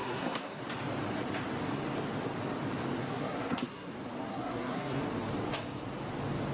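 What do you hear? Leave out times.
Tromp/Autobake cupcake, muffin and cookie production line running, a steady mechanical din of conveyors and machinery with a few sharp clacks at uneven intervals as baking trays move along.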